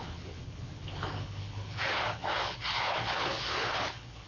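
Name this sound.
mop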